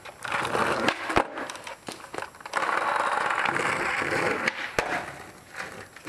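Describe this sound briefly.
Skateboard wheels rolling over a rough, cracked concrete sidewalk, with repeated sharp clacks of the board's deck and tail hitting the concrete.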